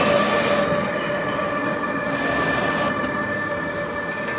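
Two BLS Cargo electric locomotives, a Siemens Vectron Re 475 and an Re 485, running light at low speed, shunting to the depot. A steady electric whine of several held tones from their traction equipment sits over the running noise of the wheels on the rails, getting a little quieter in the first second or so.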